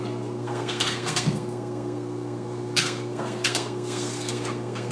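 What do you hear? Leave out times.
A Staffordshire cross Labrador chewing on a toy: several short clusters of crunching clicks, over a faint steady hum.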